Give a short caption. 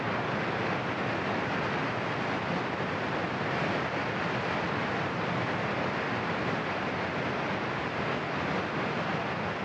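Cumbre Vieja volcano erupting: a steady, even rushing noise with no separate blasts.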